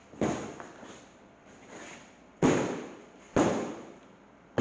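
A heavy cardboard box being ripped open by force: four sudden tearing rips, each fading quickly, the two loudest a second apart past the middle.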